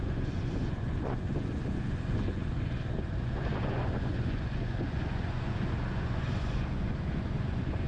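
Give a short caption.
Honda H'ness CB350's single-cylinder engine running steadily at expressway cruising speed, with wind noise on the microphone.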